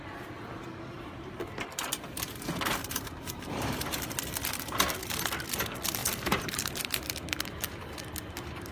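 A hand pushes into a vending machine's delivery-port flap and pulls out a sandwich in a plastic wrapper, making a sharp click at the start, then a run of clicks, knocks and plastic crinkling over a steady background hum.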